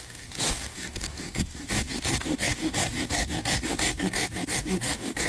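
A reciprocating saw blade, clamped in a Leatherman Crunch's locking plier jaws, sawing by hand through a weathered log. A few slow strokes come first, then fast, even back-and-forth rasps, several a second, from about two seconds in.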